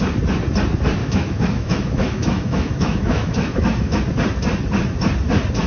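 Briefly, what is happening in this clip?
Steam-hauled passenger train running along the line, heard from an open carriage window: wheel and rail noise with wind rush and a fast, even beat.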